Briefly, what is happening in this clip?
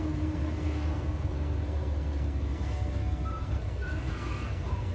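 Suzuki Carry's engine running steadily while driving, heard from inside the cabin along with road noise; its note sinks a little as it eases off.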